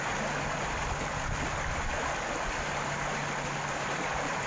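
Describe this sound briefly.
Steady rush of river water flowing over shallow riffles.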